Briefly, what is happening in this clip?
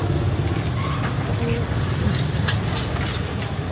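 Metal spatula scraping and stirring food in a steel wok.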